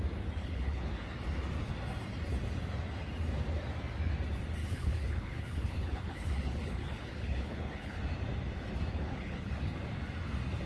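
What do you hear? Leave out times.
Florida East Coast Railway intermodal freight train passing close by: the steady, loud rumble and clatter of container stack cars and trailer flatcars rolling over the rails.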